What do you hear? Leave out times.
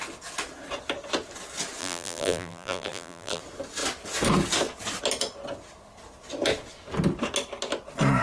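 Irregular clicks and small metallic knocks of a wrench working a car battery's terminal clamp tight.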